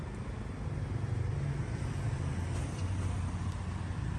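Steady low outdoor rumble with a faint even hiss above it, unchanging throughout.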